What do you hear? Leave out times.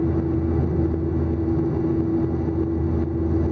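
Jet airliner engines heard inside the cabin during the climb after takeoff: a steady drone with one strong hum running through it.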